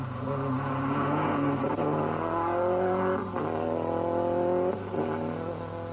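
Rally car engine revving hard as the car accelerates past, its pitch climbing, then dropping back sharply twice, about three and a half and four and a half seconds in, as it changes up a gear.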